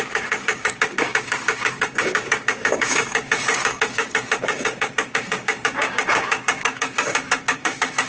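Mechanical automatic watch ticking steadily and evenly, about six ticks a second, the beat rate of a 21,600-vibrations-per-hour movement.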